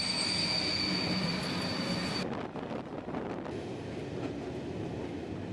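A railway train squealing: a high, steady squeal over rolling noise for about three seconds, which cuts off suddenly and leaves a softer rumble.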